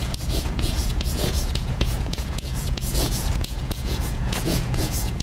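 Chalk writing on a blackboard: a faint, irregular run of small taps and scratches as the chalk strokes out words.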